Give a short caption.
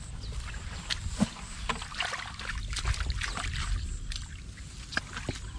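Wind rumbling on the microphone, with scattered rustles, clicks and squelches of hands groping in wet mud and grass for fish.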